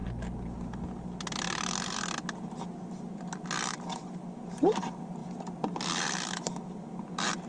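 Stampin' Up Snail adhesive tape runner being rolled across the back of a cardstock panel in three short strokes, its mechanism rasping and clicking as it lays down the adhesive, with a few clicks near the end.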